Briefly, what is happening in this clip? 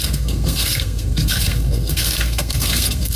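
Hand boring of a tube well: a run of short, irregular noisy strokes as the bamboo lever pumps the boring pipe up and down and water and mud are worked through the pipe, over a steady low rumble.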